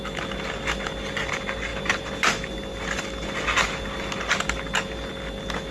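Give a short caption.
Small handling sounds of stiff paper petals and a hot glue gun: scattered light taps, clicks and rustles as petals are glued into a paper flower.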